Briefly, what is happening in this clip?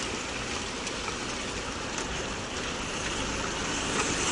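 Diesel engines of heavy earthmoving machinery running.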